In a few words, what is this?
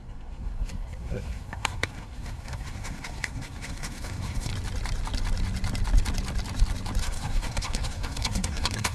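sand scoop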